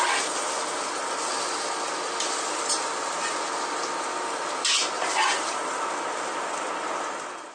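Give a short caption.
Winter bamboo shoots and cured pork sizzling as they are stir-fried in a wok, with a steady hiss and a few sharp clatters of the spatula against the pan.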